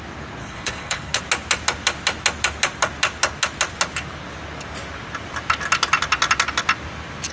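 Hand hammer tapping on metal on a Honda Integra cylinder head: a run of light, even taps at about five a second for some three seconds, then after a pause a quicker run of ringing metallic taps lasting about a second.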